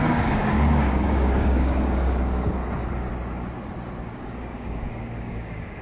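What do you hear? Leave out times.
Road traffic passing close by, engines of cars and trucks running.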